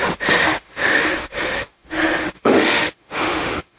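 A person breathing hard and quickly, short noisy breaths about two a second, as during exertion.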